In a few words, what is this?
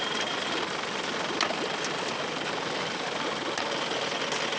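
hoe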